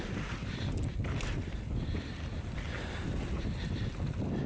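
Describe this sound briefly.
Wind buffeting the microphone of a camera on a mountain bike descending fast, over the rumble of knobby tyres on a dry dirt trail, with frequent sharp knocks and rattles as the bike goes over bumps.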